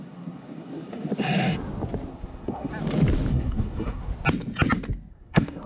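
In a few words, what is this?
shotgun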